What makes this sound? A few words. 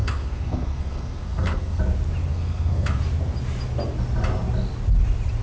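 ticking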